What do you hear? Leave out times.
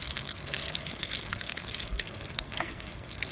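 Water pouring in a stream from a plastic watering can onto loose, bare soil, a steady splashing trickle.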